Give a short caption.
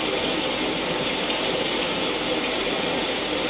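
Steady, even hiss of falling rain, unchanging throughout.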